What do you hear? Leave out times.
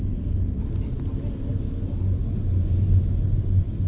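Car engine and road rumble heard from inside the cabin.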